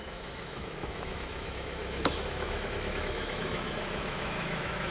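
A Honda Element SUV creeping along a dirt road, its engine and tyres a faint low rumble that grows a little louder as it comes closer, with one sharp click about two seconds in.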